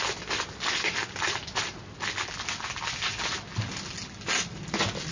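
Packaging crinkling and rustling in short, scattered crackles as small items are handled and unwrapped, the loudest crackle about four and a half seconds in.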